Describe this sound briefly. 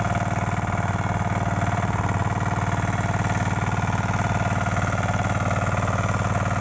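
KisanKraft 9 HP single-cylinder diesel power weeder running steadily under load while ploughing, with a fast, even diesel knock.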